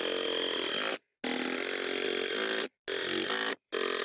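Cordless power driver running screws into wooden joists in four bursts, each stopping sharply after a short pause, the motor's whine dipping and rising in pitch as the screw bites.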